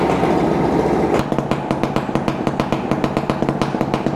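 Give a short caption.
Stuart Turner P5M single-cylinder two-stroke inboard boat engine running steadily just after starting.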